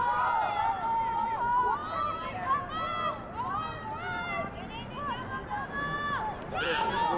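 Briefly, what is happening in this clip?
Several high women's voices shouting and calling out over one another without a break, the indistinct on-field calls of women's lacrosse players during play.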